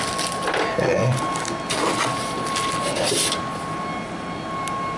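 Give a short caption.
Packaging being handled: plastic wrap rustling and a hard black plastic base knocking as it is lifted from a cardboard box.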